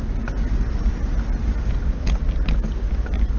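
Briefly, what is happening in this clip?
Bicycle riding over stone paving, with wind rumbling on the bike-mounted camera's microphone and scattered clicks and rattles as the bike jolts.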